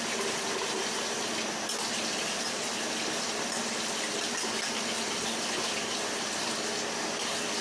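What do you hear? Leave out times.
Kitchen tap running steadily, with scattered light clinks over the water.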